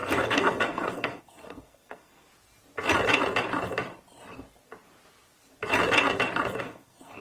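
Rhombic-drive Stirling engine turned over by its flywheel in three spins of about a second each, its timing gears and crank linkage running with a fast clicking rattle.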